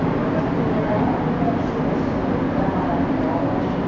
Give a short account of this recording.
People waiting, chatting, train arrival, I'm getting on the train. Zoom H2n, 2CH, handheld.